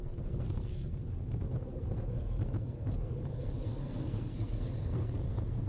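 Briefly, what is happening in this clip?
Steady low rumble of travel along a rain-soaked road.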